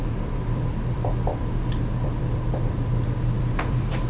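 A steady low background hum with a faint thin steady tone above it, and a few soft ticks scattered through it.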